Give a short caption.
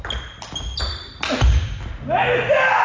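Table tennis rallies: the plastic ball clicking sharply off bats and table in quick runs, each hit with a short ping, with pauses between points.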